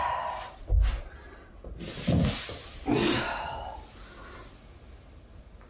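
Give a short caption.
A woman breathing out audibly in several long, airy exhales while stretching on a yoga mat.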